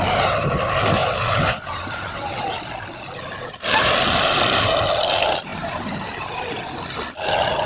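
Tractor diesel engines labouring under load as they haul trolleys heaped with mud, in short clips that change abruptly about every two seconds. The sound drops much quieter near the end.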